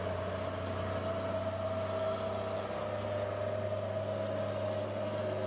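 Mitsubishi box truck's diesel engine running steadily: a low hum with a steady higher tone above it. The sound starts and stops abruptly.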